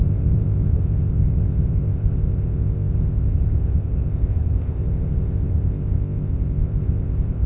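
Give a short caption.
Steady low rumble of an airliner's cabin noise in flight: engine and airflow noise heard from inside the cabin at a window seat.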